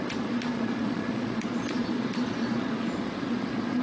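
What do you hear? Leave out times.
Steady low hum of indoor room noise.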